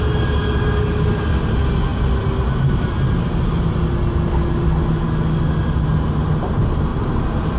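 Manchester Metrolink Bombardier M5000 tram running, heard from inside the passenger cabin: a steady low rumble of the wheels on the rails, with faint whining tones that drift slightly in pitch.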